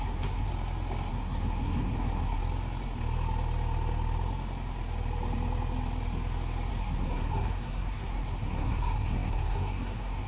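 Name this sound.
backhoe engine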